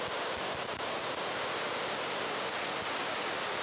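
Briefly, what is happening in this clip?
Steady rushing noise, unbroken apart from a few momentary dips.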